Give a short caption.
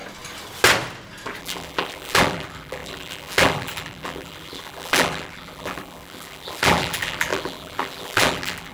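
A metal-sheathed entry door being kicked hard again and again.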